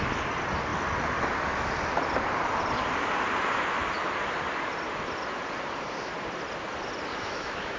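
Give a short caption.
Outdoor ambience.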